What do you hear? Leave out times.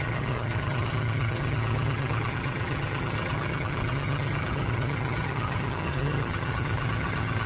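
Diesel engine of farm machinery running at a steady speed, an even low drone.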